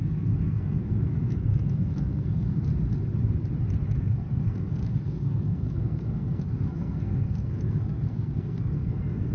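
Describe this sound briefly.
Steady low rumble inside a jetliner's cabin on final approach: engines and airflow over the extended flaps, with small cabin clicks and rattles now and then.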